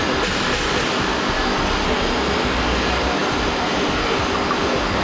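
Steady, loud rushing noise without a clear pitch from the running lab-scale process kettle machine.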